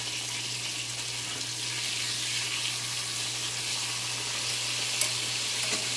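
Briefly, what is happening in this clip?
Breaded catfish pieces frying in hot grease in a cast iron skillet: a steady sizzle.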